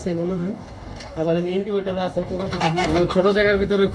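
Caged chickens calling with low, drawn-out notes, with a short lull about a second in.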